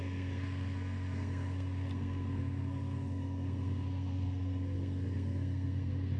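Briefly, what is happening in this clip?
Just Aircraft Highlander's engine and propeller running at a steady low throttle, a constant drone that grows slowly louder.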